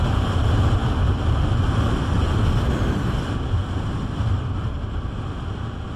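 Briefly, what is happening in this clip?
Wind buffeting the microphone while riding a Peugeot Metropolis 400 three-wheeled scooter, over the steady drone of its engine and tyres.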